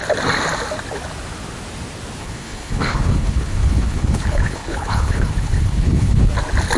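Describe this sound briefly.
Hooked largemouth bass splashing and thrashing at the surface beside a kayak, in two bursts.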